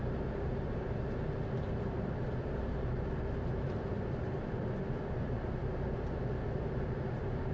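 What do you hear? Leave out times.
Electric router motor running steadily, a continuous whine at one constant pitch.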